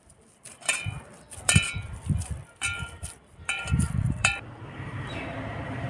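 Steel bowl clinking and briefly ringing about six times as a hand scoops and presses soya kebab mixture in it, with soft low thuds of the mixture being handled. From about four and a half seconds in, only a steady faint outdoor hiss remains.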